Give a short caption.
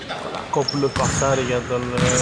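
Basketball dribbled on a hardwood gym floor.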